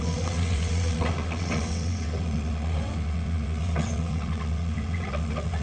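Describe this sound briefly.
Volvo EC210B crawler excavator's diesel engine running steadily as the machine works its bucket and crawls down a rocky slope, with a wavering whine over the engine hum. Sharp knocks and clanks of steel on rock come now and then.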